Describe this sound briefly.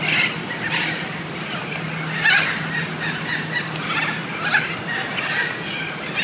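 Sulphur-crested cockatoos and helmeted guineafowl calling: many short, harsh calls overlapping.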